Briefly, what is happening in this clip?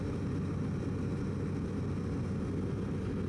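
Jump plane's engine and propeller running as a steady, loud drone heard from inside the cabin, with a strong low hum and no change in pitch.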